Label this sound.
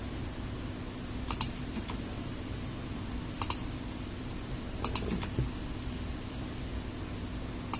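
computer keyboard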